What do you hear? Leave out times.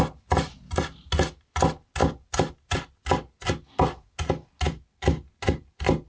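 Stainless steel vegetable cleaver (Winco KC-401) chopping finely shredded greens on a wooden cutting board.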